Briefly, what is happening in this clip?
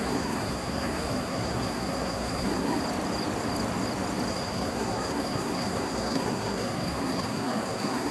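Insects chirping steadily in a high, fast-pulsing trill, over a soft outdoor hiss.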